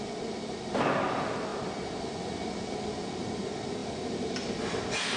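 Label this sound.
power hammer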